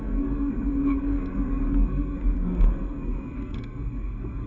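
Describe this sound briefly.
Steady low rumble of wind on the microphone and tyres on the road from a handlebar-mounted camera as a mountain bike rolls downhill on tarmac.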